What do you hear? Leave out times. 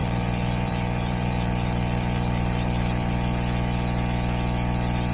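Steady electrical hum with a buzz and hiss, unchanging throughout; no eruption sound can be heard.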